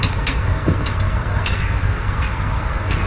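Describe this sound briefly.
Handling noise from a handheld camera carried through a travel trailer, with footsteps on its floor: a steady low rumble under scattered light clicks and a few soft knocks.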